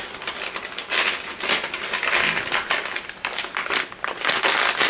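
A crinkly MRE packaging bag rustling as it is unfolded and opened by hand, in a run of irregular crackles that are loudest near the end.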